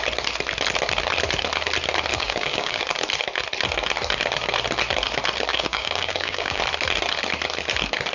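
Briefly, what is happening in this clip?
Metal cocktail shaker being shaken hard and fast: ice clattering inside it in a dense, unbroken rattle.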